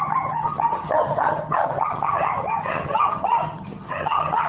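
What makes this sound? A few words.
dog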